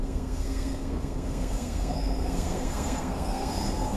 City of Brussels, Belgium - Metro between De'Brouckere and Gare Centrale
The Metro recorded with EDIROL R-09.